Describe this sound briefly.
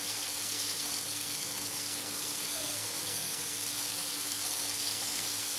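Chopped tomatoes, onions and green chillies sizzling steadily in hot oil in a nonstick pan, with a plastic spatula stirring and knocking against the pan now and then.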